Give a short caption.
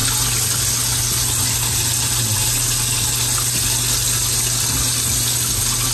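Tap water running steadily into a sink, an even hiss that does not change, with a low steady hum underneath.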